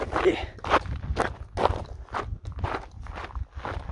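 Footsteps on loose rocky desert gravel, walking at about two steps a second.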